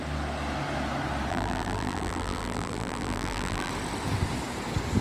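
A motor vehicle's engine running past, a low hum that fades out about three seconds in, over a steady rushing background noise; a few low bumps near the end.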